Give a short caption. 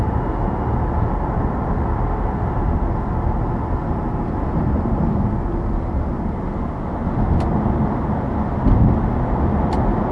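Steady road and tyre noise from a car driving on the highway.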